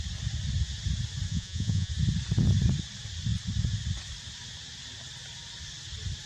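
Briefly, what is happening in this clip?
Steady chirring chorus of insects.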